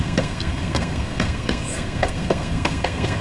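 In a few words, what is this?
tree stand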